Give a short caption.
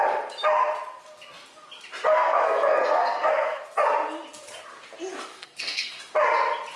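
A dog barking repeatedly, a string of loud barks with short pauses between them.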